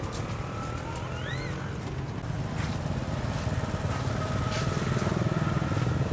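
A small engine running steadily with a low, evenly pulsing rumble, with scattered clicks and a brief chirp about a second in.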